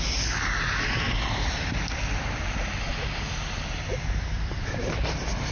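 Outdoor background noise: a steady hiss and low rumble that slowly fades, with a couple of faint clicks.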